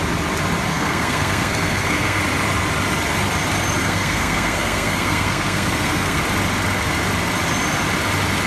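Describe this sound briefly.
Textile waste recycling line, with its openers, cleaners and carding rolls, running at full speed.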